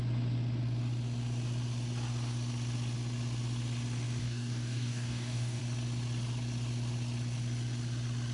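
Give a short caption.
Cobbler's shoe finishing machine running, its electric motor humming steadily as it spins the buffing wheels that a leather boot upper is being buffed against. It starts up abruptly at the outset and stays level.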